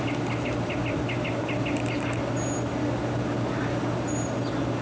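A bird calling a quick series of short, high chirps that speed up and then stop about two seconds in, with a few faint thin whistles later. A steady low hum sits underneath throughout.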